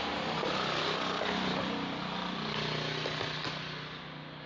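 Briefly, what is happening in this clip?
Sharp clicks and knocks of a power plug and cord being handled and pushed into an extension-reel socket, several times.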